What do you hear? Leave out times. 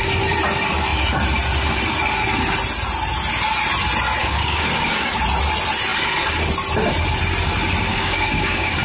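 Sawmill band saw running steadily as a large mango log is fed through its blade.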